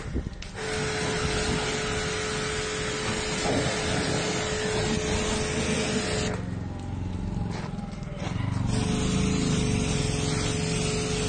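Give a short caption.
Pressure washer running, its lance spraying a hissing jet of water onto a vehicle's body over a steady machine hum.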